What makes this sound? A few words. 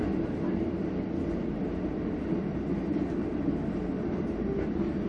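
diesel railcar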